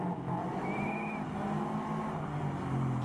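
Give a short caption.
Subaru Impreza rally car's engine revving hard, its pitch climbing and falling repeatedly with gear changes and lifts for turns.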